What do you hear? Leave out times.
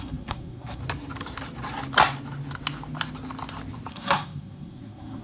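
Plastic arms and propellers of a DJI Mavic 2 Pro drone being folded up by hand: about four sharp clicks and knocks.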